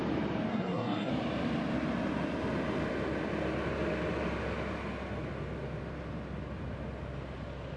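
A motor vehicle running close by: steady engine and road noise with a faint hum, easing off a little after about five seconds.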